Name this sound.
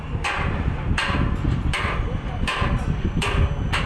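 hammer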